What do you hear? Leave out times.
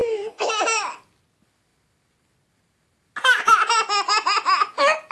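A baby laughing.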